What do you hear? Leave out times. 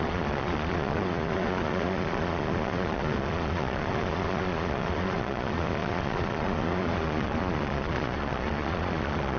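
Powered parachute's engine and propeller running steadily in flight, a loud, close drone that holds one unchanging pitch.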